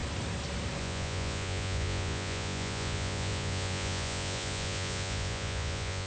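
Steady rushing outdoor ambient noise with a low rumble underneath.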